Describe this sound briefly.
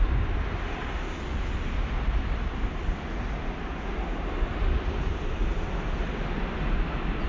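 Boeing 747-400's four Pratt & Whitney PW4056 turbofans at takeoff power during the takeoff roll: a loud, steady jet roar with a deep rumble.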